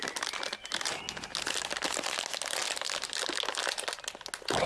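Small plastic packet crinkling in the hands as it is handled, a dense run of irregular crackles.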